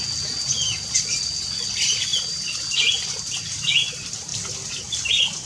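Olive-winged bulbul giving a run of short chirps, about two a second, over a steady high whine.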